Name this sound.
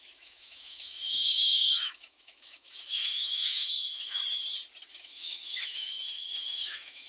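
egret chick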